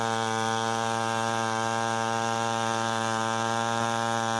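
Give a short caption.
Stihl 070 two-stroke chainsaw running at full throttle, ripping lengthwise along a coconut log. It holds one steady engine note throughout, which sags slightly a few times as the chain bites under load.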